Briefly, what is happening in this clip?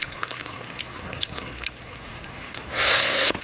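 Close-up chewing and biting into a charred roasted frog.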